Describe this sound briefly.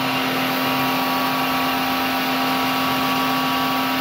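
Pressure washer running steadily with a constant hum while its jet sprays water onto the fins of an air-conditioner coil.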